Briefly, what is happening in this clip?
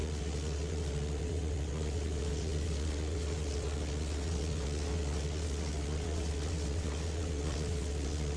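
Truck-mounted borewell drilling rig running at a steady drone, its engine and high-pressure air compressor driving the drill, while compressed air blows muddy water and rock cuttings out of the bore top with a splashing hiss.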